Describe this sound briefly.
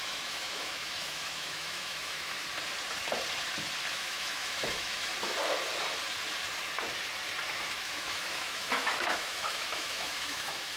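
Chicken, onion and capsicum sizzling steadily in an oiled wok, with a few short knocks now and then.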